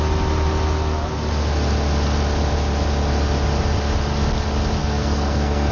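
Small outboard motor driving an inflatable dinghy, running steadily, its pitch shifting slightly a little over a second in.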